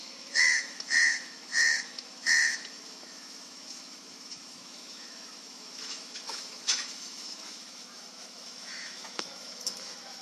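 An animal calling four times in quick succession about half a second in, each call short and loud. A few faint clicks follow later.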